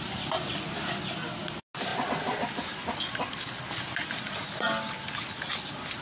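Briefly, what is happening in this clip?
Knife cutting through a bunch of crisp water spinach stems by hand.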